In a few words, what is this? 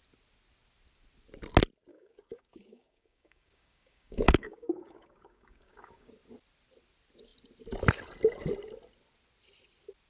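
water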